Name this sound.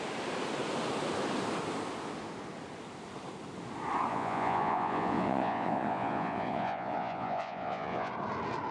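jet engine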